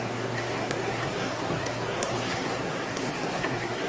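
Potato latkes frying in oil in a nonstick skillet: a steady sizzle with many small crackling pops, over a steady low hum.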